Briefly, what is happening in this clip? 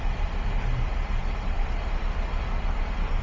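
Car driving on a city street: steady road and engine noise with a strong low rumble and an even hiss of tyres on the road.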